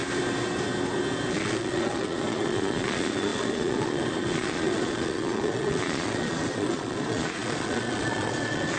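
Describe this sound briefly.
Plastic bag-making machine with wicketer running.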